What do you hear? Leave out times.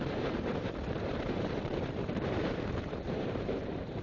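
Wind buffeting the microphone as a steady rushing noise.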